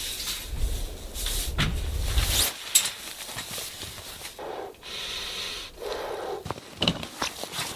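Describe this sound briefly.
Camping gear being handled on a metal cot frame: a scatter of short knocks and clicks with fabric rustling as a sleeping pad is laid out.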